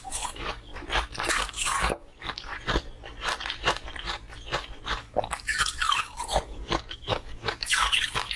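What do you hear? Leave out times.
Crushed ice being chewed and crunched in the mouth, close to a lapel microphone: a dense run of crisp crunches that goes on without pause.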